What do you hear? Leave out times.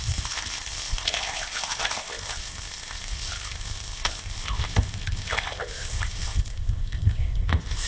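Small waves lapping and slapping against a canoe hull in irregular little splashes and drips, over a steady low rumble of wind on the microphone.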